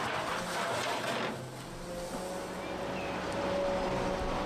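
Large tracked excavator fitted with a rock grab, its diesel engine running steadily with a faint hydraulic whine as it lifts a boulder. A dense clatter of knocks fills the first second and a half.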